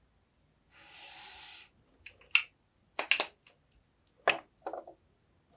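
Toys being handled on a tabletop: a short rustling hiss about a second in, then a few sharp taps and knocks as a kinetic-sand cup and a squishy toy are set down.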